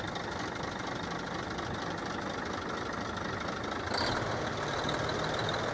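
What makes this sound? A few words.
truck engine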